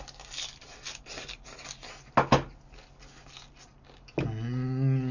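A person chewing a big mouthful of lettuce wrap (ssam) with grilled pork belly and rice, with many small crunching clicks and two sharp louder clicks a little over two seconds in. Near the end comes a closed-mouth "mmm" hum of about a second, rising then falling in pitch.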